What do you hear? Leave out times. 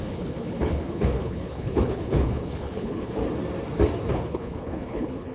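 Hankyu electric commuter train moving along a station platform: a steady rumble.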